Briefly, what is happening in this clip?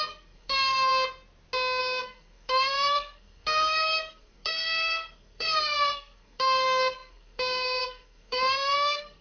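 Homemade Megablaster Jr mini tornado siren sounding its pulse-plus-attack signal.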